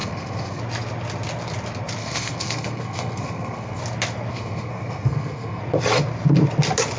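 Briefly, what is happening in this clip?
A cardboard trading-card hobby box being handled and foil card packs torn open: irregular crinkles, clicks and taps, several sharp ones standing out, over a steady low hum.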